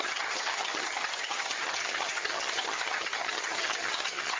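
Audience applauding: many hands clapping together in a steady, dense stream.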